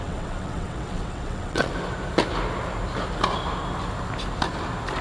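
Tennis ball being struck by rackets and bouncing on a hard indoor court during a rally: several sharp pops at uneven spacing, with a short echo after some of them, over a steady low rumble.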